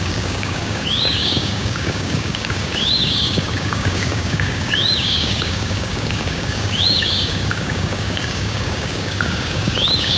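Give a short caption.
Field-recorded soundscape.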